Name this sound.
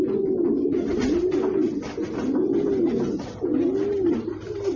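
pigeon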